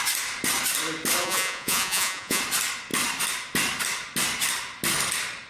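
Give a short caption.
Spring pogo stick bouncing repeatedly on a hard floor, each landing a sharp metallic clank with a short ring as the spring compresses, the spring bottoming out on some landings.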